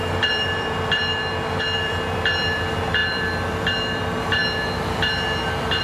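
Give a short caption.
SunRail MP32PH-Q diesel locomotive idling steadily at the platform.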